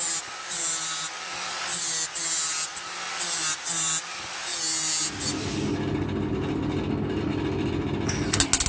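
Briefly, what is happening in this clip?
Handheld power tool abrading rusty cast-iron parts. The motor hums while metal is pressed to it in short strokes.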